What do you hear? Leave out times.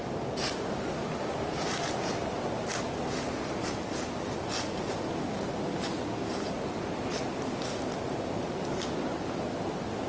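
A young buck stepping through dry fallen leaves: irregular, widely spaced crunching steps over a steady background hiss.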